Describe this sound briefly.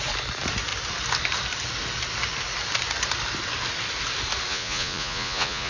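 Model freight train cars rolling along the track.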